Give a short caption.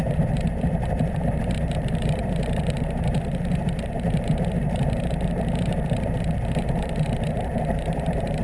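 Microlight trike's pusher engine and propeller running steadily at low power while taxiing.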